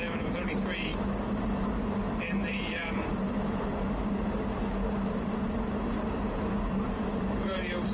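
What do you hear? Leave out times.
Steady running machinery: a loud, unchanging drone with a constant low hum.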